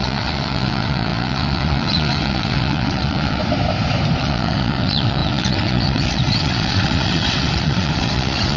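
Steady low roar of a flash flood coming down a dry riverbed, not yet in sight, with a few faint high chirps.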